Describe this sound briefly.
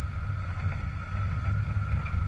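Jeep TJ engine running at low speed as it crawls over a rocky creek bed, a low rumble that swells and eases.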